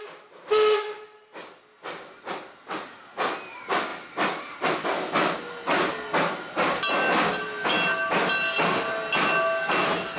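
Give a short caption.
A narrow-gauge 2-6-0 steam locomotive working, with a quick, even beat of exhaust chuffs.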